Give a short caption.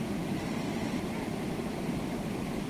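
Steady rushing of floodwater pouring out through the open sluice gates of a river weir, an even noise with no change in level.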